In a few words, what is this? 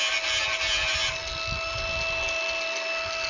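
power tool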